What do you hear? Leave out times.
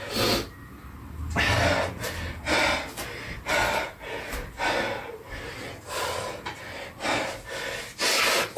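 A man breathing hard in quick, heavy breaths, out of breath from exhausting exertion.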